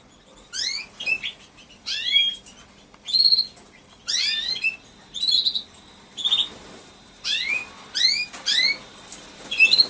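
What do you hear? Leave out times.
Pigeon squab peeping.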